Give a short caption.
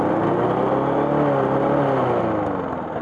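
Wolf QF petrol push lawn mower engine running and cutting grass.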